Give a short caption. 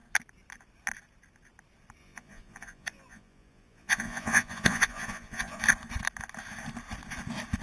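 Handling noise on a small camera.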